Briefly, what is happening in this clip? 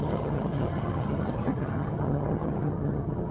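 Puffing Billy narrow-gauge steam train running, heard from aboard a carriage: a steady rumble and rattle of wheels on the rails.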